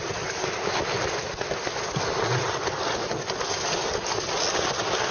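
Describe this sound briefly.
Steady wind noise buffeting the microphone over choppy lake water, an even rushing hiss with no breaks.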